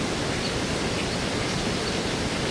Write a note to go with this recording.
Recording in a small meadow and a fly became enamored with the mics. WLD 2013